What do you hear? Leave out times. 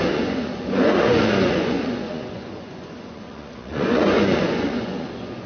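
2015 Mercedes-Benz S65 AMG's twin-turbo V12 free-revving in Park, heard from inside the cabin. It idles between a series of quick throttle blips, each rising sharply and falling back to idle.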